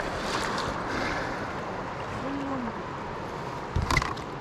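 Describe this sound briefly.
Kayak paddles splashing and dripping as they stroke through river water, over a steady wash of moving water.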